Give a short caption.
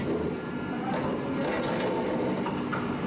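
Helical wedge rolling mill running as it forms red-hot ball pins.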